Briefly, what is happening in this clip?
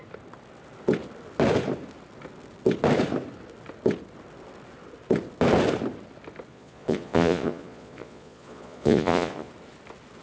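Golden Eye firework battery (cake) firing shot after shot.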